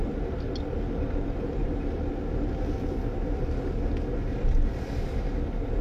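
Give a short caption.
A car driving, heard from inside the cabin: a steady low rumble of engine and tyre noise.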